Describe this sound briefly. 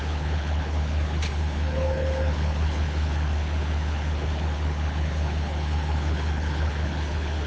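Diesel passenger train at a station platform, its engine running with a steady low drone.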